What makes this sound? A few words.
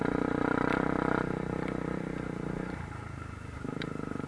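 motorcycle engine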